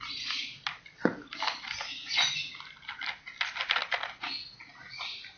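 Angora cat chewing dry kibble from a plastic bowl: irregular crunches and small clicks.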